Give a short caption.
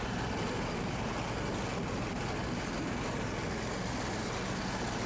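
Motorized snow-towing unit (motor-dog) engine running steadily at travel speed, hauling sleds over a snowy forest track, with wind rushing over the microphone.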